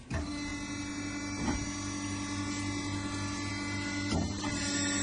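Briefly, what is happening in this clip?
Ravaglioli tractor tyre changer starting up.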